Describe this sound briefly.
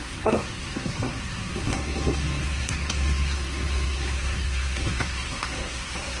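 Raw meatballs in a nonstick frying pan beginning to sizzle faintly as the electric stove's burner first heats up, with scattered small pops and crackles.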